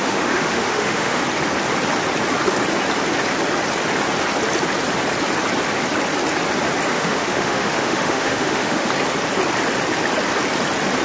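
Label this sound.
river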